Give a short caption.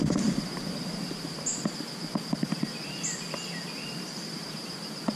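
Creekside ambience: a steady high insect buzz with short chirps from birds, under scattered clicks and rustles from a spinning rod and reel being handled while casting and retrieving a spinner.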